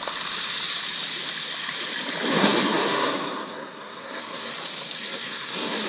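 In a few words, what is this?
waves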